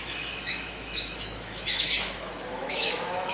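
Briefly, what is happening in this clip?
Caged lovebirds, Fischer's and masked, chattering with many short, sharp squawks and chirps.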